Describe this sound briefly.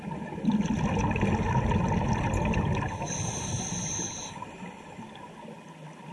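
Scuba diver breathing through a regulator underwater.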